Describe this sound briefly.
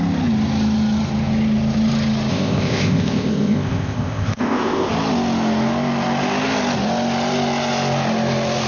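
Mud-bog pickup truck engine run hard at high revs through the mud pit, its pitch dropping and climbing back several times as the throttle is lifted and reapplied, with a wash of tyre and mud noise over it.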